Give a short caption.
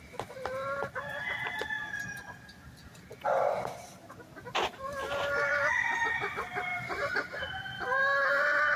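Domestic chickens calling faintly.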